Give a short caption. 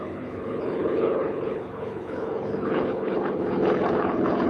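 North American SNJ-3 Texan's nine-cylinder Pratt & Whitney R-1340 Wasp radial engine and propeller in aerobatic flight.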